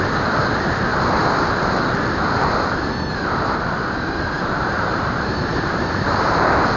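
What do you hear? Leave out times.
Wind rushing over the onboard camera microphone of a Bixler RC plane in flight.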